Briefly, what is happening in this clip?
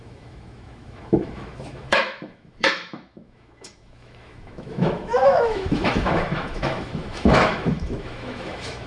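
Short wavering voice sounds without clear words, between stretches of rustling and handling noise.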